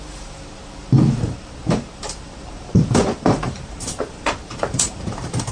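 A series of irregular knocks and clicks from a small power inverter and a heavy battery-cable lug being handled on a table as the lug is fastened to the inverter's negative terminal, the sharpest knock a little past halfway.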